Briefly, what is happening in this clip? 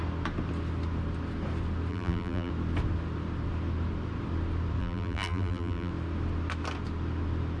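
A steady low mechanical hum runs throughout. Over it come a few scattered light metallic clinks as a brake caliper and hand tools are worked off the rear brake bracket.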